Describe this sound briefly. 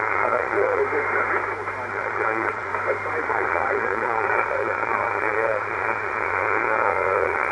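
A distant station's voice coming over an Icom IC-7200 transceiver's speaker on 20-metre single sideband: thin, cut off in the highs and mixed with hiss and strong splatter from a nearby signal. A steady low hum runs underneath.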